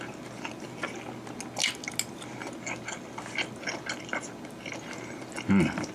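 A person chewing a mouthful of fried rice, with a sharp clink of cutlery on the plate about one and a half seconds in and a short low hum near the end.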